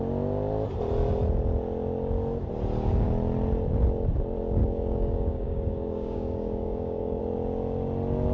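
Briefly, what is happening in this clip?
KTM Super Duke's V-twin engine from onboard.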